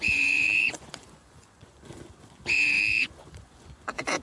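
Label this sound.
duck call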